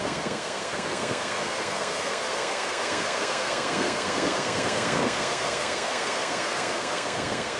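Gusty wind blowing through the bare branches of tall trees: a steady rushing noise that swells slightly now and then.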